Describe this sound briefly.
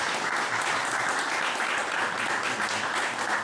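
Audience applause, breaking out at once out of silence and going on steadily as a dense patter of clapping.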